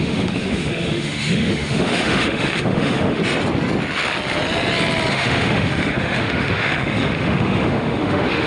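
Electric RC helicopter (Minicopter Diabolo) lifting off and climbing, its rotor whine wavering in pitch, heavily masked by strong wind rumbling on the microphone.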